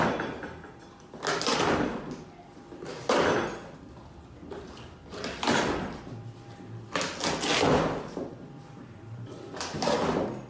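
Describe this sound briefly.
A caracal tearing and chewing at a cardboard box and shoving it over a tiled floor.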